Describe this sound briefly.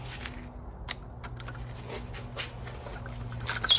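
Small scattered clicks and scrapes of a spark plug and plug socket being handled over the engine.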